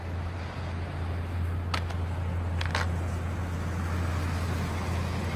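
1988 Buick Electra Park Avenue driving slowly toward the listener, a low steady rumble that grows gradually louder as it approaches, with two faint clicks about two and three seconds in.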